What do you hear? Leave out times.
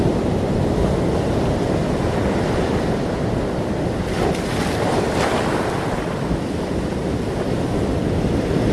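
Pacific surf breaking and washing over rocks and sand in a steady wash, with wind buffeting the microphone.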